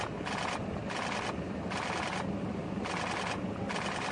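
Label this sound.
camera shutter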